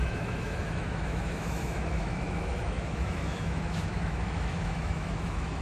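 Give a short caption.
Steady low hum of a car engine idling, under light outdoor traffic noise.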